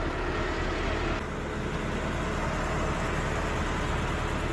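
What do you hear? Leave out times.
Case Vestrum forestry tractor's diesel engine running steadily under load while it pulls a log-laden forwarding trailer.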